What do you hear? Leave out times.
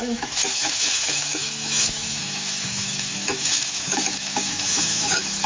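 Chopped shallots and garlic frying in hot oil in a pan while being stirred, with a spatula scraping and tapping the pan.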